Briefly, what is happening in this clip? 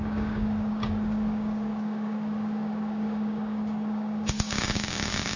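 A steady low hum with scattered clanks and knocks as the steel bicycle frame is handled.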